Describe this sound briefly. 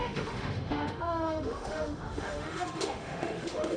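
Several children's and adults' voices talking and calling over one another, none close enough to make out, with a few sharp clicks.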